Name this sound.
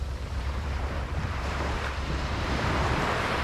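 ocean waves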